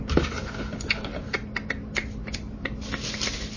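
Scattered light clicks and taps of plastic blister packs and display boxes being handled and shifted.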